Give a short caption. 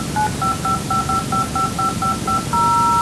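Touch-tone keypad beeps from a mobile phone as a home phone number is keyed in.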